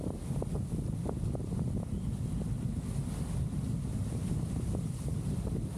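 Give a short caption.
Strong wind buffeting the microphone in a steady low rumble, with choppy, whitecapped river waves splashing.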